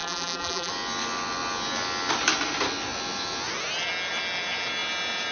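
Wahl electric hair clippers buzzing steadily as they cut up the back of the head, their pitch rising about three seconds in.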